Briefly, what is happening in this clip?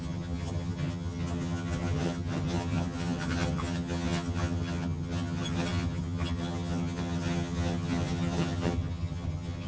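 Car driving on a gravel forest road, heard from inside the cabin: a steady low rumble of engine and tyres, with many scattered small ticks and knocks from gravel and bumps.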